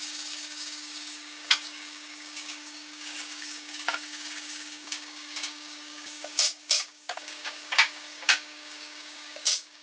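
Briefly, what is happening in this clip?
Wooden parts being handled and fitted on a workbench: scattered clicks and knocks.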